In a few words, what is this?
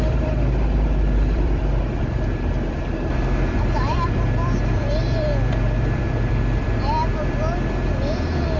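car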